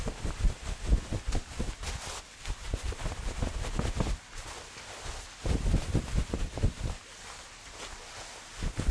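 Fluffy towel rubbed and brushed against the microphone: soft fabric rustling in bouts of a second or two, with short pauses between.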